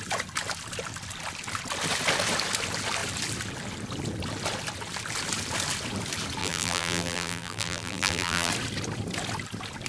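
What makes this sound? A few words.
water splashing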